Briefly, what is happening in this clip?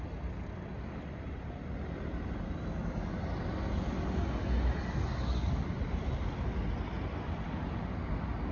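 Mixed city road traffic with red London buses and cars driving past: a steady rumble of engines and tyres that swells as vehicles go by.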